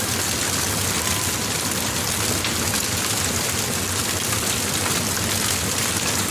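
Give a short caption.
Fire crackling over a steady hiss.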